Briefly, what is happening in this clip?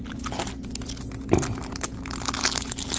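Foil wrapper of a 2022 Topps Chrome baseball card pack being torn open and crinkled by hand.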